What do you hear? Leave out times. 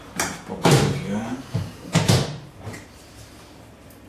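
A plastic fermenting bucket and its lid being handled after rinsing.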